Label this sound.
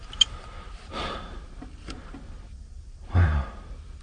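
wrench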